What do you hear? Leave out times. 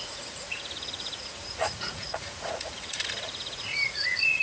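High-pitched insect chirping in rapid pulse trains that stop and start, with small birds calling now and then.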